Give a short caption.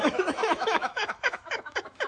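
A young child squealing and laughing with excitement: short, high-pitched cries and giggles in quick succession.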